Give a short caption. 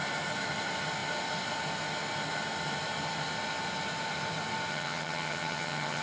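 Electric heat gun running steadily on its 1200-watt high setting, a blowing rush with a steady whine, as it heats the face of a CRT to work the air pockets out of its cataracted bonding layer.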